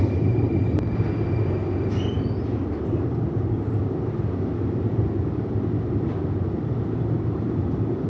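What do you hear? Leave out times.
Very long metro escalator (126 m) running while being ridden up.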